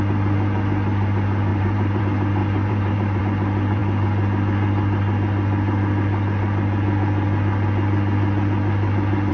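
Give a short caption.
LG TurboWash front-loading washing machine in its intermediate spin.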